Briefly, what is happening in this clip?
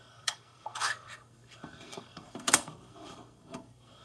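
Metal food can being worked open.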